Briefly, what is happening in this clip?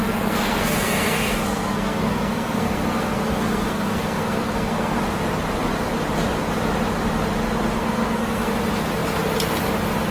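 Caterpillar 330C excavator's diesel engine running steadily as its grapple works over a car, a constant low drone.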